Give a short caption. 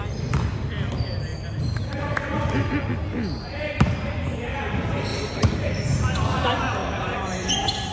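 Basketball dribbled and bouncing on a wooden gym floor in a game, with players' voices calling out, echoing in a large hall.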